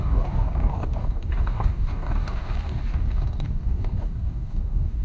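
Wind buffeting the microphone as a steady low rumble, strongest around the start, with a few light clicks and knocks scattered through it.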